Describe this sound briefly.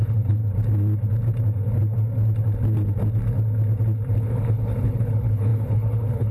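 Steady, loud low rumble of a bicycle ride in city traffic, picked up by a handlebar-mounted GoPro: road vibration through the handlebars mixed with the noise of surrounding cars and buses.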